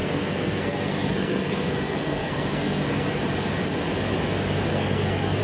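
A Madrid Metro train pulling into the station: a steady low hum and rumble that grows slightly louder.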